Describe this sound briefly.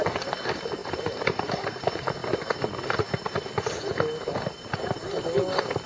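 Quick, irregular footsteps and jostling of a group moving along a paved road, with a steady patter of knocks from the handheld camera, and indistinct voices of the group talking among themselves.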